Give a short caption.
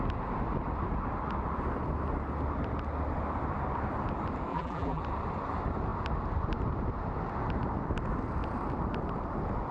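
Steady rush of wind over the microphone of a moving road bicycle, mixed with tyre hiss on a wet road and traffic running alongside.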